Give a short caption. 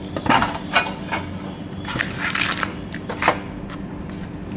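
Plastic snack-bar wrappers crinkling and rustling as the wrapped mini wafer bars are handled and laid one by one into a metal tin pencil case, with irregular sharp clicks and knocks.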